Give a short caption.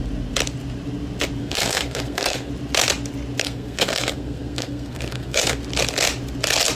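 Stickerless knockoff YuLong 3x3 speed cube being turned fast through a solve: a quick, uneven run of plastic clicks and clacks from the layers turning.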